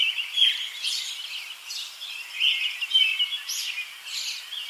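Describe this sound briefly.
Songbirds chirping and singing, many short overlapping calls.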